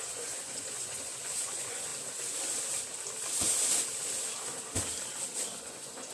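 Pork chops frying in hot oil in a pan, a steady crackling sizzle. A single knock about four and a half seconds in.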